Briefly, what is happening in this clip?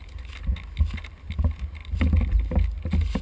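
Footsteps crunching through dry grass and leaf litter, with the rustle of clothing and gear and a low rumble of a body-worn camera being jostled.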